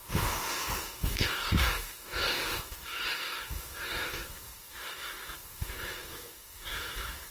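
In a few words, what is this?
breathing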